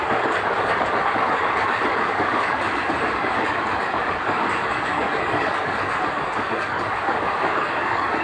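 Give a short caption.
Passenger train coaches running past on the adjacent track.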